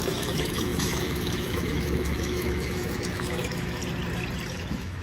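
Water being poured into a car's radiator: a faint, steady pour that eases off slightly near the end.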